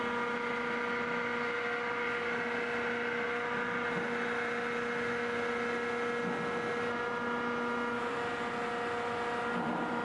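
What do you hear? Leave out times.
Builtrite 2100-SE stationary electric material handler running, with a steady hum of constant pitch from its electric motor and hydraulic pump as the boom and grapple move.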